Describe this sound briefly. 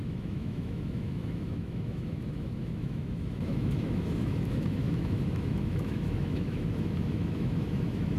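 Airbus A319 cabin noise on final approach, heard from a window seat over the wing with the flaps extended: a steady deep roar of the engines and rushing air.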